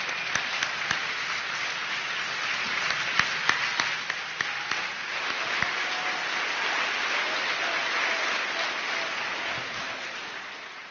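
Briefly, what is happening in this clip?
A large audience applauding, a dense patter of many hands clapping.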